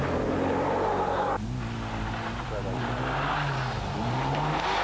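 Mitsubishi Group N rally car's engine running hard as it passes close, cut off suddenly about a second in; then the engine revving up and easing off again as the car comes on.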